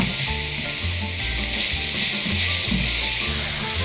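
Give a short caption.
Diced chicken breast and spicy sausage sizzling as they sear in a hot, thin paella pan, with a wooden spoon stirring the pieces and a few faint clicks against the pan. The pan is turned up high to build a golden-brown crust on the meat.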